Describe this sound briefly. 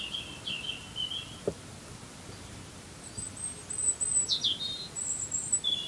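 Small birds chirping and singing in short repeated phrases.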